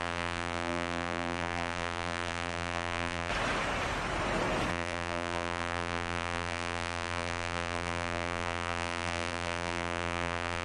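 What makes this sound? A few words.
wind and water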